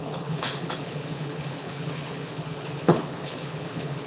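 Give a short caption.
Food sizzling steadily in a frying pan, broken by a few sharp clicks and clatters of kitchen utensils and dishes.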